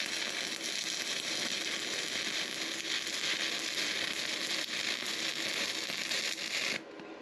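Stick-welding arc from a Simder SD5010 Pro multi-process welder set to about 86 amps, crackling steadily as the electrode runs a weld on a steel tube. The arc breaks off suddenly about seven seconds in.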